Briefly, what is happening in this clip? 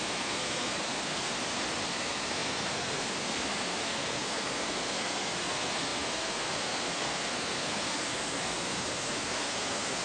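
Loud, steady rush of the Iguazú Falls: a great mass of water pouring over the cliff and crashing onto rocks.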